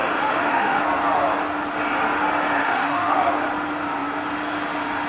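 Hydraulic system of an RC model excavator running: a steady pump hum with a hiss of oil through the valves that swells and sweeps up and down as the grapple lowers and turns.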